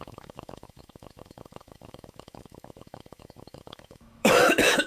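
Bong bubbling in a rapid, even stream as smoke is drawn through the water. About four and a half seconds in it breaks into loud coughing.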